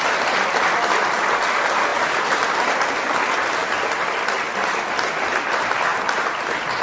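Audience applauding steadily, slowly dying down near the end.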